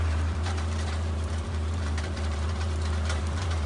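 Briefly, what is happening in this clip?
International Harvester 686 tractor engine running steadily while it pulls a hay rake through the field.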